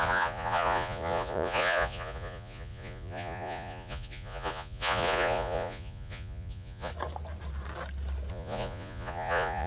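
Water sloshing and splashing in a tub as hands move and lift filled water balloons, with a few short, loud animal calls from farm animals among it.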